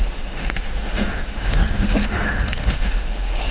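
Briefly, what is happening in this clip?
Hand-paddling strokes splashing and seawater sloshing against a surfboard and a camera held close to the water surface, many sharp splashes over a steady wash.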